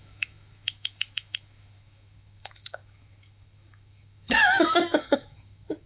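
Small mouth clicks from a woman pulling faces, with a quick run of five about half a second in, then a short wordless vocal sound with a wavering pitch near the end.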